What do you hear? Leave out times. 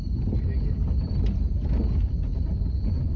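Road noise inside a car driving slowly over a rough, broken causeway track: a heavy low rumble from the tyres and body, with scattered knocks from the suspension over the bumps.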